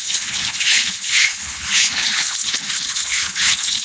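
Dry cat kibble crunching and crackling in a run of short, irregular crackles over a steady hiss.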